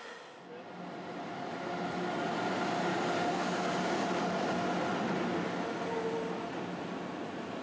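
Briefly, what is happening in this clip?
Electric passenger trains running.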